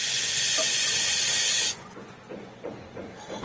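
A bathroom sink tap runs water into a glass for about two seconds, then shuts off. Near the end, a toothbrush starts scrubbing on teeth.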